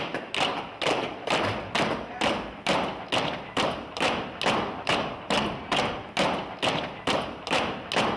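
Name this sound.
thuds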